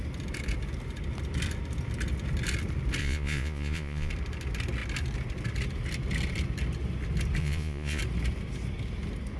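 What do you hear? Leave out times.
Steady low rumble of wind and road noise from a moving motorbike, with scattered light rattles and clicks.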